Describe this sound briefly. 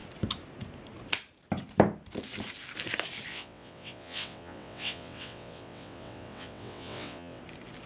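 Handling noises from working jute twine and small craft tools: scattered clicks, taps and rustles.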